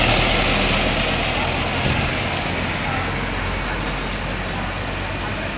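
A truck passing close by on the road, its engine running low and steady and slowly fading as it moves away.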